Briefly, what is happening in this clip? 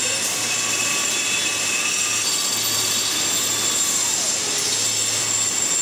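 Rebar cooling bed and roller table of a hot rolling mill running.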